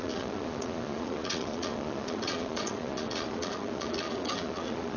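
A dozen or so light, irregular clicks and ticks as the rewired ceiling fan motor and its hall-sensor board are handled and positioned, over a steady low hum.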